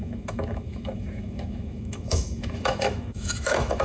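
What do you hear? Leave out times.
Light plastic clicks and taps as hands work the roof battery hatch of a toy-grade RC truck.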